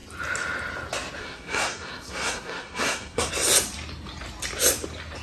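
Instant noodles being slurped off chopsticks: a run of short sucking slurps, each a second or less apart. A brief clatter of chopsticks against the bowl opens it.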